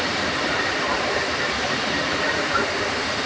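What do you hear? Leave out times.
PKP Intercity electric multiple units, a PESA Dart ED161 departing and an ED74 arriving, running on the track beside the platform. Their wheels and traction gear make a steady rumble.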